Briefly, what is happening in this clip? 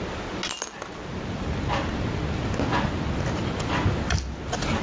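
Red plastic Beyblade spin gear parts being twisted and snapped off their plastic runner: a few sharp plastic snaps.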